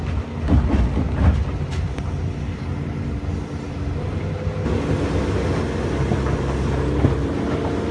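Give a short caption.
Hydraulic excavator's diesel engine running steadily.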